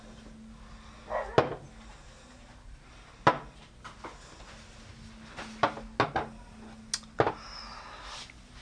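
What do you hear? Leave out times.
Kitchen dishes being handled on a tabletop.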